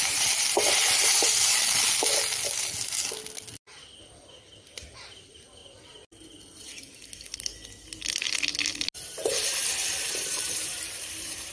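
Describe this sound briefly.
Potato and eggplant pieces sizzling as they fry in oil in an iron wok, with a metal spatula scraping and turning them.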